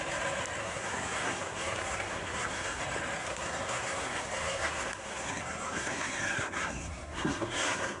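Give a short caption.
Redcat Gen 8 RC crawler's electric motor and drivetrain whining steadily as it drives along a wet trail.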